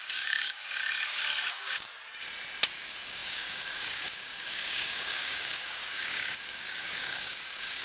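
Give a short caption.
Benchtop belt and disc sander running steadily with a high whine while pallet wood is held against the abrasive.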